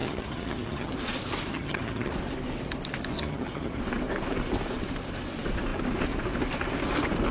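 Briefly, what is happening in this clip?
Steady ride noise of an e-mountain bike on a rough, rocky trail.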